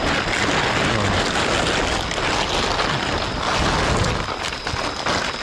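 Plastic tarp crinkling and rustling loudly as it is handled and spread, with louder crackling surges about a second in and near four seconds.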